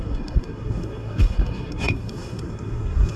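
Low steady rumble with several dull knocks and a sharp click: handling noise on a plastic fishing kayak as a just-caught perch is dealt with.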